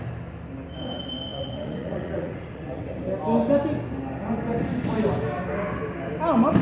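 Bodies thudding on gym mats as two people grapple and scramble, with people talking in the background; one sharper thud comes near the end.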